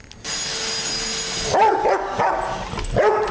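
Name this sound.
dog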